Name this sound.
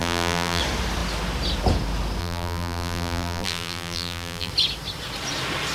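birds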